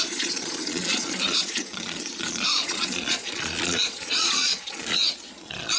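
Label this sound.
pig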